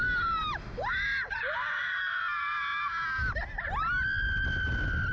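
Two girls screaming on a SlingShot reverse-bungee ride: a run of high screams, several short ones and then one held for about two seconds, over wind rumbling on the microphone.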